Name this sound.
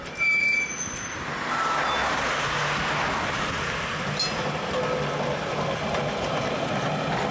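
tram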